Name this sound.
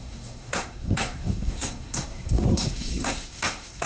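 hammer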